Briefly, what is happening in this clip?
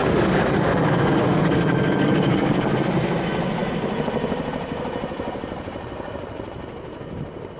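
Boeing Vertol CH-46 Sea Knight tandem-rotor helicopter passing close at low height: a dense rotor beat under a high steady turbine whine from its twin turboshaft engines. The sound swells, stays loud.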